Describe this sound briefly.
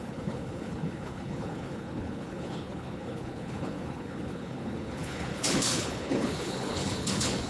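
Inside a JNR KiHa 40 diesel railcar at speed: steady running noise from its diesel engine and wheels on the rails.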